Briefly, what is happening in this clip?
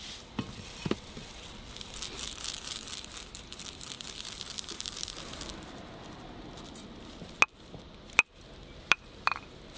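Light kitchen clatter of utensils on stainless-steel noodle bowls.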